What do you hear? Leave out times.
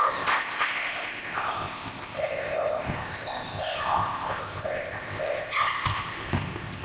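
Indoor futsal play on a hardwood gym floor: the ball is kicked and bounces with sharp thuds, sneakers squeak in short bursts, and players and spectators call out indistinctly, all echoing in the large hall.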